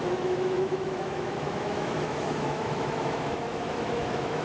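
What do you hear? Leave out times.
Nagoya Municipal Subway 3000-series train departing an underground platform.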